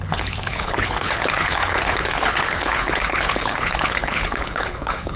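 Audience applauding: many people clapping, starting about half a second in, swelling, then thinning out near the end.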